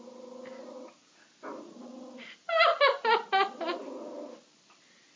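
A six-month-old Yorkshire terrier puppy growling at a dog on the TV screen: a long low growl, then a second shorter one. About two and a half seconds in it breaks into a quick run of about five high-pitched yaps over continued growling, then falls quiet.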